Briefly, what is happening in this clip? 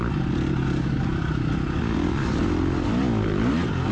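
Off-road motorcycle engine running continuously, its pitch rising and falling with the throttle, with occasional short knocks.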